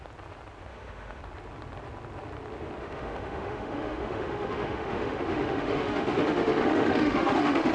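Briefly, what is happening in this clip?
LNER K1 class 2-6-0 steam locomotive no. 62005 approaching under steam.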